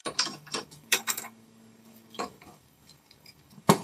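The last instant of a drill press cutting steel with a step drill bit, then quiet clicks and light taps of a bent square steel tube and a steel combination square being handled on a wooden bench, with one sharper tap near the end.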